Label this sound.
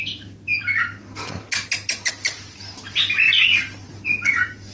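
bulbul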